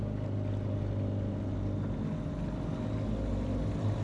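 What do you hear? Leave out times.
Small outboard motors on micro boats running steadily at speed, a constant droning engine note over the rush of water.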